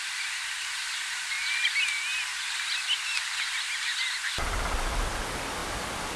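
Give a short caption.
Common greenshank calling.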